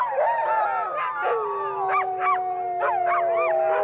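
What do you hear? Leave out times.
Dogs howling. First come a few separate single howls with short silences between them, the first sliding down in pitch.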